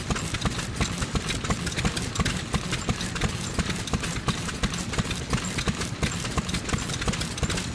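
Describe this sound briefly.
Single-cylinder, hopper-cooled STRONG Type A 2.5 hp stationary kerosene engine running steadily, its exhaust beating in an even rhythm.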